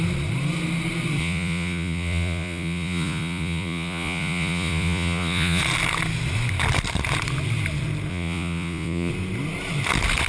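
Racing jet ski engines rising and falling in pitch as the watercraft pass. Water splashes loudly over the microphone a few times, between five and seven seconds in and again near the end.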